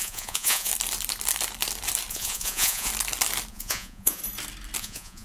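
Thin clear plastic wrapping crinkling and rustling as it is pulled off a keychain by hand, with a sharp click that rings briefly about four seconds in.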